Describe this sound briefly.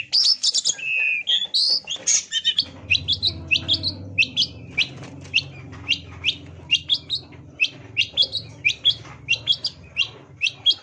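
Long-tailed shrike (cendet) singing.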